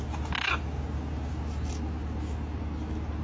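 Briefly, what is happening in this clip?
Green-winged macaw cracking and crunching food in its beak: scattered small sharp clicks.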